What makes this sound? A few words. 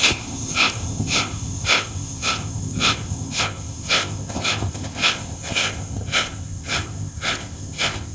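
model locomotive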